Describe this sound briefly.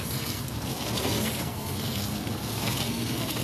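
Water running from a hose, over steady wind noise and a low steady hum.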